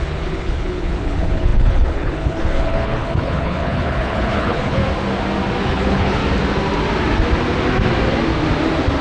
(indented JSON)
{
  "title": "Scarborough, UK - motorcycle road racing 2012 ...",
  "date": "2012-04-15 09:12:00",
  "description": "600cc practice ... Ian Watson Spring Cup ... Olivers Mount ... Scarborough ... binaural dummy head ... comes out the wrong way round and a bit loud ... grey breezy day ...",
  "latitude": "54.27",
  "longitude": "-0.41",
  "altitude": "147",
  "timezone": "Europe/London"
}